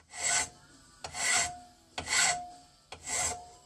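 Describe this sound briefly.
Hand file drawn across the edge of a metal bracket clamped in a bench vise.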